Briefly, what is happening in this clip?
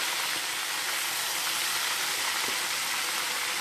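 Small tilapia deep-frying in hot oil in an aluminium wok: a steady sizzling hiss.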